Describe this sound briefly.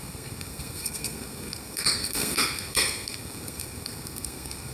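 Plastic Almay eyeshadow compact being handled and its pan pried at with a small pointed tool.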